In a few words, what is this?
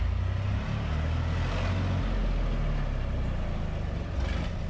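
tractor engine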